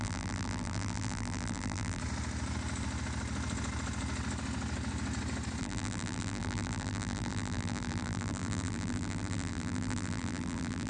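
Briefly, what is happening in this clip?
KTM 690 SM's single-cylinder engine idling steadily through an Akrapovic titanium slip-on exhaust.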